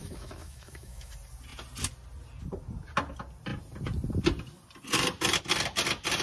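Metal seat-belt buckles and latch plates clinking against each other, with rustling as the belts are handled. It turns into a quick run of clicks and clatter in the last few seconds.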